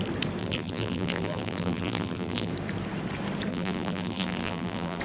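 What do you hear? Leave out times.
Cats chewing and lapping wet cat food at close range: a quick, irregular run of wet smacking and chewing clicks over a steady low background rumble.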